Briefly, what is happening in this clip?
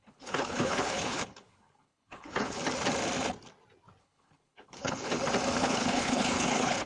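Domestic sewing machine stitching in four short runs with silent pauses between them.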